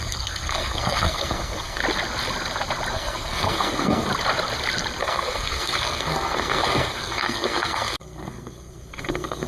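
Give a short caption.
Kayak paddles dipping into calm lake water, with irregular splashes and drips from the blades and water lapping at the hull.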